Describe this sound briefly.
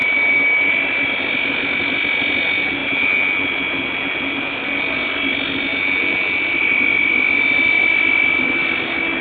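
Desktop computer fans running with a steady high-pitched whine over a lower hum, the whine typical of a failing fan.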